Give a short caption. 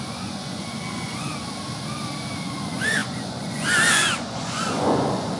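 Brushless motors and propellers of a 100 mm mini racing quadcopter whining.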